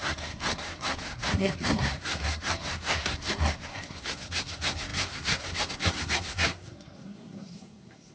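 Fibrous pulp of a ripe palmyra palm fruit being rubbed hard against a stainless steel box grater, giving even scraping strokes about four a second. The strokes stop about six and a half seconds in.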